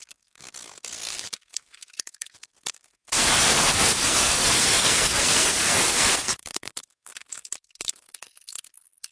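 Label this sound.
exhaust pipe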